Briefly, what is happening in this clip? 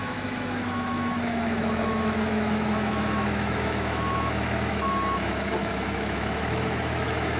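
Heavy construction machinery engines running and revving, their pitch rising and falling several times.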